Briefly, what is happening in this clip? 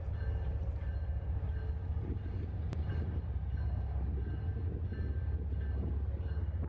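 Approaching Norfolk Southern freight train.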